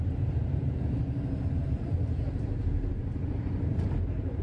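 Ferry's engine running with a steady, loud low rumble.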